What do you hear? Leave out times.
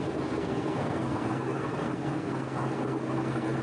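2009 Corvette C6 Z06's 7.0-litre LS7 V8, built with a 238/255 camshaft, Stage 2 heads, Pfadt headers and a full B&B exhaust, idling steadily.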